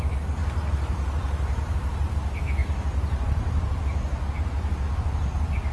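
Wind rumbling steadily on the microphone, with small birds giving short, high chirps in twos and threes every second or two.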